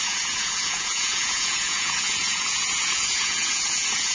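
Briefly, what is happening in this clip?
Pieces of seasoned fish frying in hot lard in a pan over an open wood fire.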